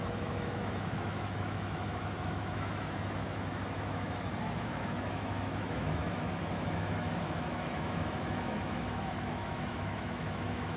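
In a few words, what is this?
diesel engine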